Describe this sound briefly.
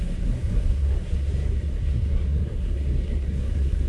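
A car driving on a snowy road.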